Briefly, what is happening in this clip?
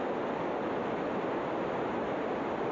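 A steady, unchanging rushing noise with no distinct events in it.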